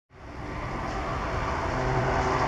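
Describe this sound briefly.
An approaching WDP 4D diesel-electric locomotive hauling a passenger train: engine rumble and running noise grow steadily louder.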